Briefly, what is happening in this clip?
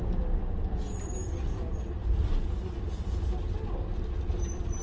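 Optare Solo single-deck bus heard from inside the passenger saloon: its diesel engine and drivetrain running under way, with a steady low rumble from the road.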